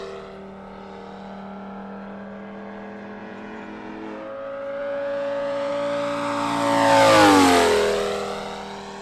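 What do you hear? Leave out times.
Moki S250 five-cylinder four-stroke radial engine of a large RC scale Lavochkin La-7 warbird running at high power.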